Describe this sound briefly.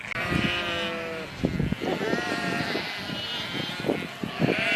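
A flock of sheep bleating, with many wavering calls overlapping one another.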